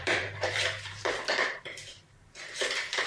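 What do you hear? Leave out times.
A spoon stirring a thick yogurt marinade in a bowl.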